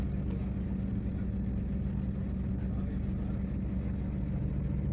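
Purse-seine fishing boat's engine running steadily with a low, even hum.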